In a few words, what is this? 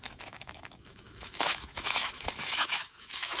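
foil wrapper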